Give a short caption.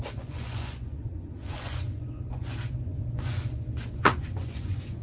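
A stiff-bristled broom sweeping a brick-paver floor.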